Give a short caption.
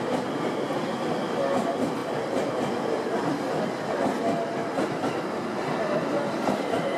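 JR East E257 series electric multiple unit arriving at a platform: steady rumble of the cars rolling past.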